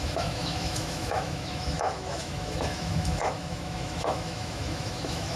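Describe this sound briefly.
A cleaver chopping down onto a raw pork chop on a cutting board, scoring the meat to tenderize it and stop it curling. About six sharp knocks at an uneven pace.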